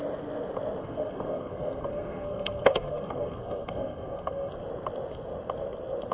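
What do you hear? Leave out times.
Riding noise on a moving bicycle's camera: steady wind and road noise.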